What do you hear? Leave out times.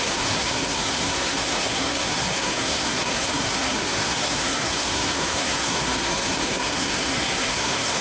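Cutting torch on a Kaltenbach WBZ 1500 plate profiling machine cutting through steel plate: a loud, steady hiss with a constant low hum underneath.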